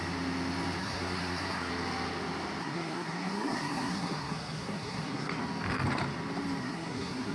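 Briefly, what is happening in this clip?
Doosan 140W wheeled excavator's diesel engine running steadily under hydraulic load while it digs and swings buckets of soil.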